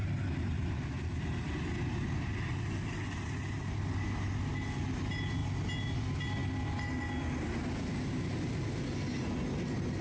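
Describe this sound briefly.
Freight train passing close by.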